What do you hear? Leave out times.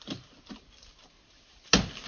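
Irregular knocks, clinks and clatter of objects being handled and set down, with stretches of rustling in between.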